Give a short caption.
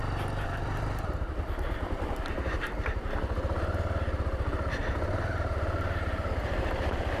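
Motorcycle engine running while riding on a rough gravel road, picked up from the handlebars with wind rushing over the microphone.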